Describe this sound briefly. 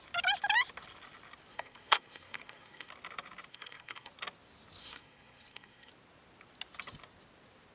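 Scattered light metallic clicks and rattles of nuts and tools as the windshield wiper motor assembly is unbolted and worked loose from its bracket in a van's engine bay.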